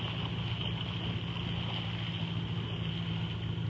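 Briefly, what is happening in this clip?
Outboard motor of a small boat running steadily at low speed, a constant even hum that does not rise or fall.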